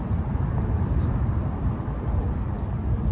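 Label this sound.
wind noise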